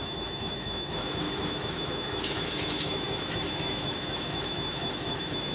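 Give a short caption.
Synix 7kg front-loading washing machine spinning up.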